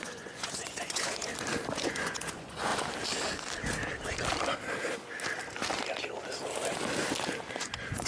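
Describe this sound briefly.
Camouflage clothing brushing and dry grass stalks crackling and rustling as hunters crawl through a field, a dense run of short scratchy clicks.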